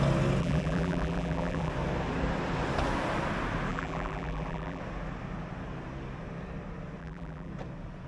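Street traffic: a motor vehicle's engine rumbling close by, then fading steadily as it moves away.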